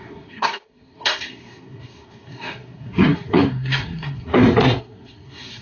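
A run of knocks and clatter from things being handled at a barbershop counter. The loudest bangs come about two and a half seconds in and again about four and a half seconds in.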